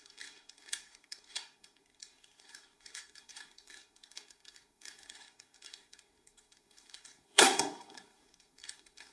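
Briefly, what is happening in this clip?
Plastic 3x3 Rubik's cube being turned rapidly by hand: quick runs of clicking and clacking as the layers snap round.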